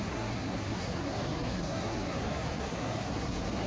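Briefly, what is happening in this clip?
Steady rush of ocean surf breaking and washing over rocks and sand, with wind on the microphone.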